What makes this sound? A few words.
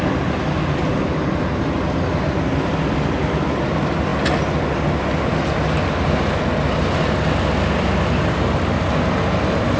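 ship engine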